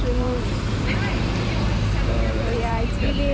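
Steady low rumble of road traffic, with a city bus's engine among it, under short snatches of nearby talk.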